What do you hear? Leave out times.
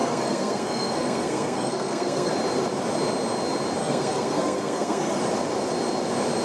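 Hammer model jet turbine running on a test stand: a loud steady jet roar with a high-pitched turbine whine.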